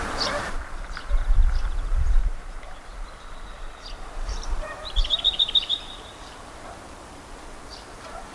Olsztyn, Deszcz z brzozą - Suburb street
Olsztyn, Poland, 28 April 2007